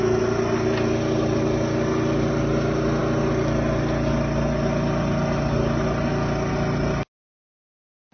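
A pressure washer's engine running with a steady hum and hiss, unchanging throughout. The sound drops out completely for about a second near the end, a gap in the recording, then resumes as before.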